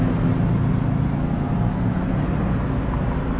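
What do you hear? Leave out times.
Road traffic noise, with a steady, loud low engine hum from passing or nearby motor vehicles.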